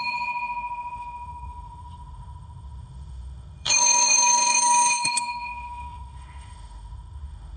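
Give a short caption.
Bells of an Ericsson Plessey N1241A1 railway signal post telephone ringing for an incoming call.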